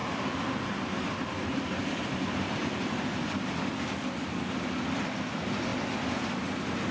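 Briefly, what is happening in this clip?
Freight train of open wagons rolling past, a steady loud rumble and clatter of wheels on the rails.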